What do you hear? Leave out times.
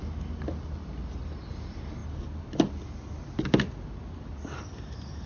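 A screwdriver backing small screws out of the plastic housing of a door lock actuator.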